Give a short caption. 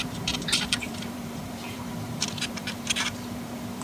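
Felt-tip marker writing on a paper flash card.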